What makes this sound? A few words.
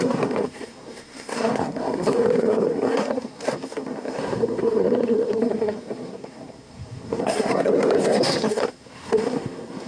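ball track toy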